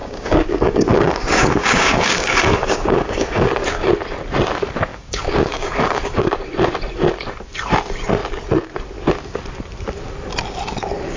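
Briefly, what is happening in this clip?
Close-up crunching and chewing of frozen crushed ice, a dense run of crackly bites, with a metal spoon scraping ice from a plastic tub now and then.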